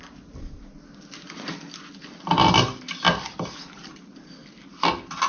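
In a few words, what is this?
cordless drill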